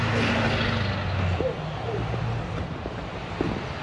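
A motor vehicle's engine running with a steady low hum that fades out about one and a half seconds in, leaving an even outdoor background with a few faint, distant voices.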